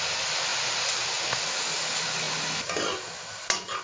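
Rice and dal sizzling in hot oil in a metal kadai, a steady hiss that eases about three seconds in, when a ladle starts stirring the grains with scrapes and a sharp clink against the pan.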